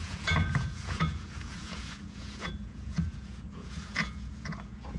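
Irregular rustles and small clicks of hand work: a shop rag wiping around the fuel-water separator housing and fingers turning out its knurled brass thumb-screw drain plug.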